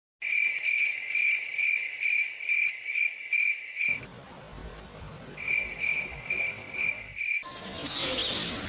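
Crickets chirping in a regular pulse of about three high chirps a second, dropping out for a moment about three and a half seconds in and then resuming. Near the end the chirping stops and a noisier, hissing sound takes over.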